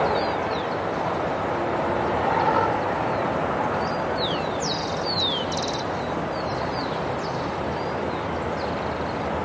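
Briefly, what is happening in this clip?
Outdoor ambience.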